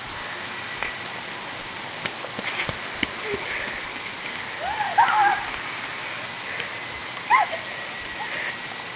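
Steady loud hiss of noise on the recording, with a short high cry about five seconds in and another about seven seconds in as one girl tackles another.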